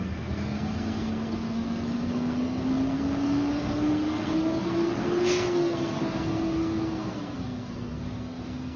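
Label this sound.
ambulance engine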